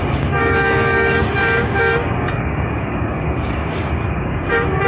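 Train horn of an approaching express locomotive sounding in a series of toots: a longer blast about half a second in, two short toots around two seconds, and two more short toots near the end. A steady low rumble of the train runs underneath.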